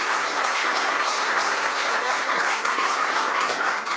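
Guests applauding, a dense run of many hands clapping that dies away near the end.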